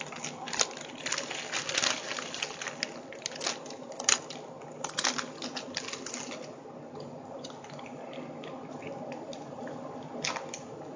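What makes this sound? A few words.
plastic wrapper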